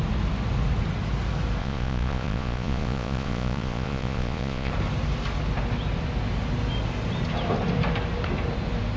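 Diesel engine of a tracked hydraulic excavator running steadily, with a few short scrapes and knocks of rock around five seconds in and again near the end.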